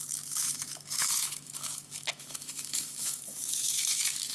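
Irregular crinkling and rustling of something being handled close to the microphone, over a faint low steady hum.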